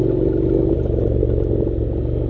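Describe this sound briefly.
Honda NC700 motorcycle's parallel-twin engine running as the bike is ridden along a rough dirt track.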